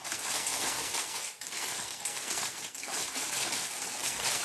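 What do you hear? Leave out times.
A few scattered light clicks.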